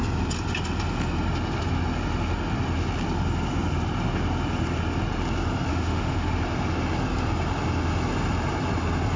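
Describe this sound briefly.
Farmtrac 6055 tractor's four-cylinder diesel engine running steadily, driving a tractor-mounted mini combine harvester at work.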